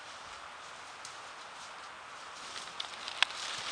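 Steady low hiss of outdoor background with a few light clicks and ticks near the end, one sharper than the rest.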